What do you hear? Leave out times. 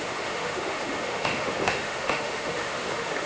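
Sharp knocking or chopping strikes, each with a brief ringing note, coming irregularly in groups of two to four.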